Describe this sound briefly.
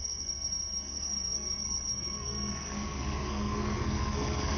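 DB Cargo Class 66 diesel-electric locomotive passing close by at the head of a train of hopper wagons.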